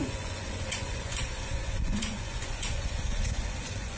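A few light, sharp ticks, irregularly spaced, over a low steady hum, as the small leads of the tyre-inflation prototype's pressure switch are handled.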